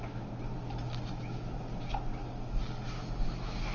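Room tone: a steady low hum with scattered faint clicks and rustles.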